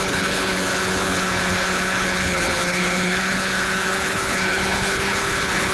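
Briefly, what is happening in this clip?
Small two-stroke model airplane engine running at high speed on a control-line Ringmaster.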